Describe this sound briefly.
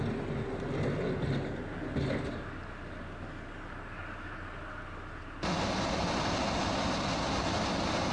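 Low engine and road rumble from a salt-spreading snowplow truck driving on a snowy highway.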